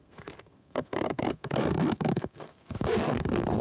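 Zipper on a nylon backpack being pulled in several rasping strokes, starting about a second in and cutting off suddenly at the end.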